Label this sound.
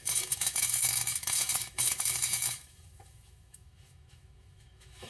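welder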